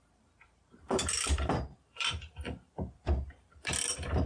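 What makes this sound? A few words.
ratchet wrench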